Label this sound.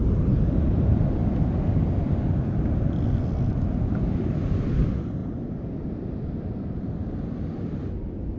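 wind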